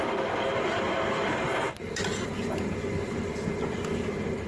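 Stovetop pressure cooker whistling, steam hissing out steadily under the whistle weight as it vents pressure; it cuts off abruptly about two seconds in. After that a quieter background with a sharp metal clink, a ladle against the steel cooker pot.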